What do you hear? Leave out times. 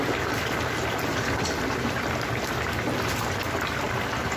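Hot oil in a two-basket deep fryer sizzling and crackling hard around cold, wet potato slices as the water on them boils off.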